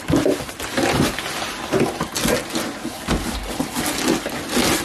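A crushed cardboard box being worked open by hand: irregular scraping, tearing and rustling of cardboard and plastic packing, with a few sharper scrapes about half a second and a second in.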